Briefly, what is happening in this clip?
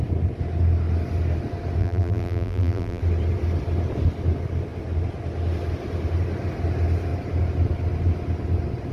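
Engine of a small wooden motorboat running steadily under way, a low drone, with wind buffeting the microphone.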